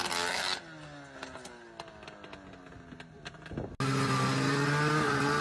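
Snowmobile engine revving, then a quieter stretch in which an engine winds down with a few clicks. About four seconds in, another snowmobile engine comes in loud and runs steadily, revving up slightly near the end.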